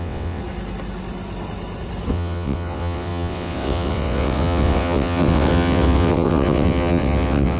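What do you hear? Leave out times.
Ford Ranger ute's engine working hard up a rocky hill climb.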